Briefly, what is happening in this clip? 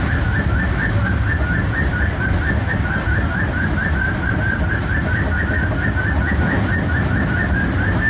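Osaka subway 25 series train running through the tunnel, heard from inside the car: a steady low rumble with a warbling high-pitched whine over it.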